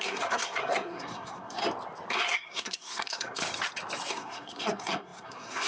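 Honda S2000's OEM front bumper support bar being tugged and wiggled by hand against the car's front end: a run of irregular metallic clinks, knocks and scrapes, with a brief ringing near the start. The bar is stuck on its damaged, rusting side and won't come free.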